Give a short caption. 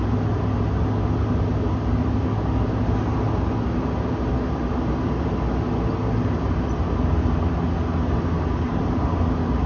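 Mazda Miata's four-cylinder engine running steadily at cruising speed, mixed with wind and road noise in the open cockpit with the top down.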